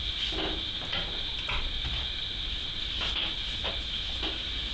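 Wide flat brush stroking watercolour across soaked paper: a few short, soft brushing sounds spaced unevenly, over a steady faint room hiss.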